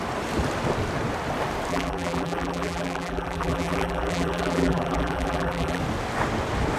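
Wind buffeting the microphone over the wash of water, a steady rushing noise.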